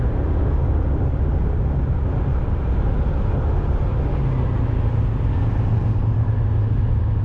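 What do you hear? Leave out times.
A motor vehicle's engine running steadily under road noise.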